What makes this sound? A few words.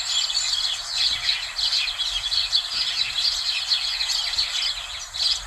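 birds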